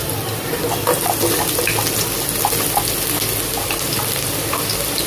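Sliced onions sizzling in hot oil in a pot, a steady frying hiss with scattered pops and crackles as the onion pieces hit the oil.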